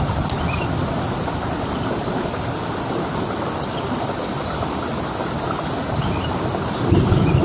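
Insects chirring in a steady, high, thin drone over a quiet background, with a single sharp click about half a second in and a brief low rustle near the end.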